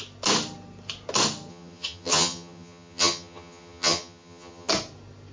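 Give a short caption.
Triumph Speed Twin handlebar brake and clutch levers being flicked on and off.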